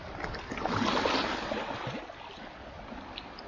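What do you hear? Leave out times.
Shallow seawater splashing and sloshing over rocky limestone as someone wades through it, in uneven surges with a few sharp clicks.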